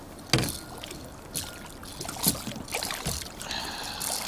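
Water splashing and knocks as a small hooked fish is lifted from the water beside a kayak and handled. The loudest sound is a sharp hit about half a second in, followed by a few smaller knocks.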